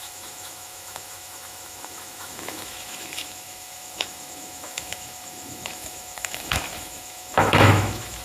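Small objects handled on a tabletop: a plastic craft spoon and marker giving faint scattered clicks, a sharp click about six and a half seconds in, then a louder knock with a short ringing tail about a second later.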